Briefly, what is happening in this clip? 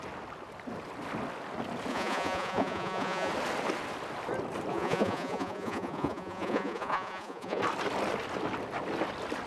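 Wind buffeting the microphone over choppy water, with water lapping and splashing around kayaks being paddled.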